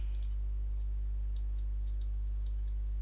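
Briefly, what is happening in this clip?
Computer mouse clicks, a few scattered sharp clicks over a steady low hum.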